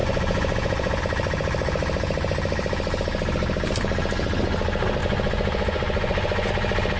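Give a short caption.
A fishing boat's engine running steadily, with a constant low drone.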